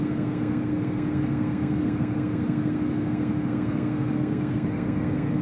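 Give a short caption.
Tsuzumi TDG-250 silent-type diesel generator set running steadily, its six-cylinder turbocharged engine humming inside the soundproof enclosure.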